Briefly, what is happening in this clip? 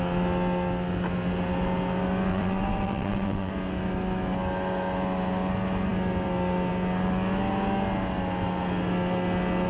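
Snowmobile engine heard from on board, running at a steady cruising speed with its pitch rising and dipping slightly with the throttle.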